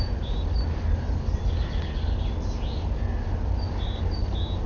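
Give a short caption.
Songbirds singing in the dawn chorus.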